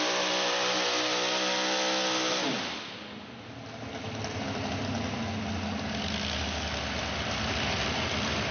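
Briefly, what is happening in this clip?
Modified 4x4 pulling truck's big-block V8 at full throttle pulling the weight sled.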